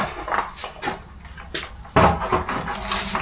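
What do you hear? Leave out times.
Plastic mixing bucket knocked and clattered as it is picked up and tipped.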